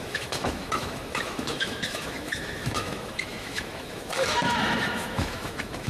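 A fast badminton rally: racquets striking the shuttlecock back and forth in sharp cracks, with court shoes squeaking on the floor between shots. The hardest hit comes about four seconds in.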